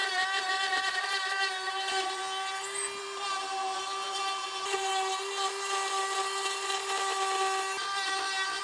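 Handheld power tool running steadily with a whine that wavers slightly as it works, taking down the high spots on the inside of a hatch-opening frame.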